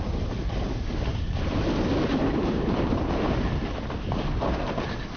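Snowboard riding over tracked snow: the board's base and edges scrape and rumble steadily as it slides and turns, with wind buffeting the microphone.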